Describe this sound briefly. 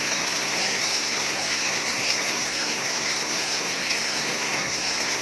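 Heavy rain falling steadily: a dense, even hiss of rain on surfaces, with a few louder drops ticking through it.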